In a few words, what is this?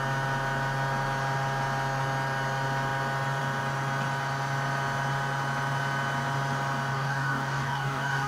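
stand mixer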